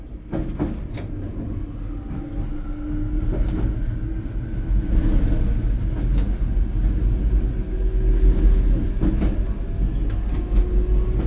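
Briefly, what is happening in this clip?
Cab-area interior of a BEC819 DENCHA battery-electric train running.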